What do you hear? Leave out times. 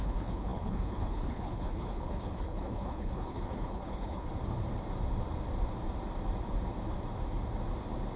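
Steady engine drone and tyre noise heard from inside the cabin of a supercharged Audi S4 (3.0-litre V6) as it drives on a snow-covered road.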